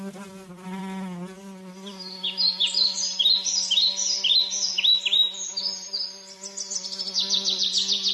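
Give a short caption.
A housefly buzzing.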